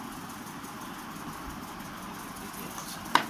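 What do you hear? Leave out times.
Steady background hum.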